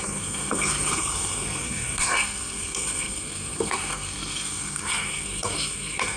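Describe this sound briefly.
Metal spoon stirring chicken pieces in thick tomato sauce in a nonstick frying pan, with a dozen or so irregular clicks and scrapes of the spoon against the pan over a faint sizzle.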